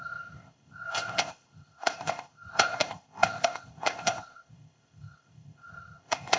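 Computer mouse double-clicked about six times, each a quick pair of sharp clicks, over a faint steady high whine and low electrical hum.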